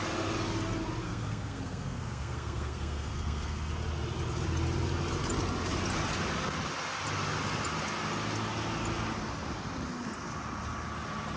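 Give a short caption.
Truck engine running on the move.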